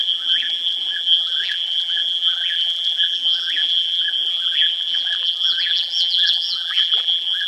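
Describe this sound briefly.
Frogs calling in a steady, high-pitched chorus.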